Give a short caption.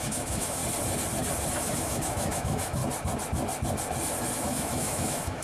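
Scotch-Brite pad scrubbing hard carbon off a Kohler KT17 piston crown in rapid back-and-forth strokes.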